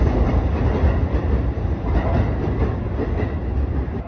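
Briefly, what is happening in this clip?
E233-series electric train running past a station platform.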